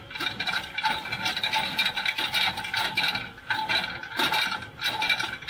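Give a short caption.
John Deere 348 small square baler and its #42 pan kicker running while towed through the field: a steady, dense clatter of knocks and rattles from the working machinery.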